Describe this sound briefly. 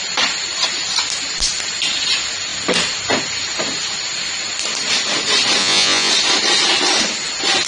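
Sparse sharp crackles and pops from corn cobs roasting over campfire embers, with a steady high whine behind them.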